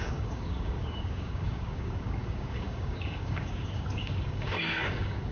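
A man lets out a short, forceful exhale or grunt of effort about five seconds in while lifting a heavy dumbbell. Behind it is a steady low outdoor rumble.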